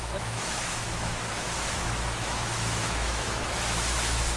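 Twin Mercury outboard engines running steadily with the boat under way, a low steady drone under the rush of wake water and wind on the microphone.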